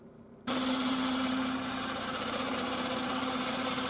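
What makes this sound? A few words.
electric hoist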